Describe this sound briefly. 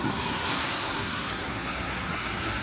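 A vehicle passing on a rain-wet road.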